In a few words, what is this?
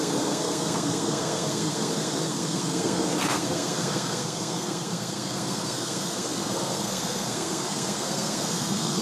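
background noise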